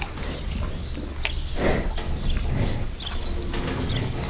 wahlhausen, cowshed, trough
Evening Time at a cowshed. Many Cows standing close by close at a trough. The sound of mouthes and tongues plus some metallic rattling of the trough as the cows move.
Wahlhausen, Kuhstall, Bottich
Am Abend bei einem Kuhstall. Viele Kühe stehen nah beieinander an einem Bottich. Das Geräusch ihrer Mäuler und Zungen sowie ein metallenes Rattern der Bottiche, wenn die Kühe sich bewegen.
Wahlhausen, étable à vaches, abreuvoir
Le soir dans une étable à vaches. De nombreuses vaches concentrées autour d’un abreuvoir. Le bruit des bouches et des langues plus le raclement métallique de l’abreuvoir quand les vaches bougent.
Project - Klangraum Our - topographic field recordings, sound objects and social ambiences
Hosingen, Luxembourg, 11 July, 14:06